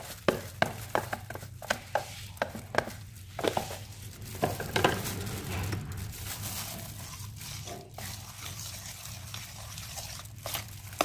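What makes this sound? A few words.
stirring spoon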